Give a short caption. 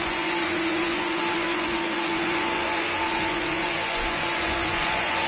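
Bosch Athlet 25.2V cordless stick vacuum running steadily while pushed over carpet, a motor hum under an airy hiss.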